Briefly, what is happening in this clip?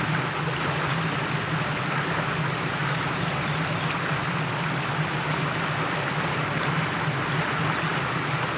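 Steady rushing of a flowing stream, with a low constant hum beneath it and a few faint, short high calls.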